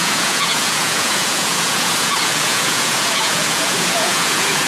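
Steady rushing hiss of the Jet d'Eau fountain's water jet and falling spray, with a few faint short high sounds over it.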